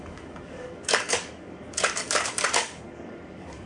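Sharp mechanical clicks from handling a KWA AKG-74M airsoft rifle: two clicks a little after a second in, then a quick run of about five clicks a second later.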